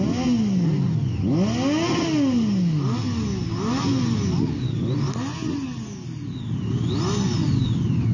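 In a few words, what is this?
motorcycle engine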